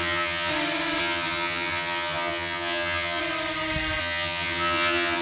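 DJI Mini 2 quadcopter's propellers whining steadily as the drone flies slowly.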